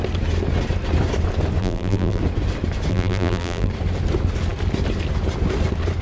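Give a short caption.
Polaris RZR side-by-side's engine running steadily at low speed while it crawls over a rocky trail, with a constant low hum and many small knocks and rattles from tires and chassis on loose stone.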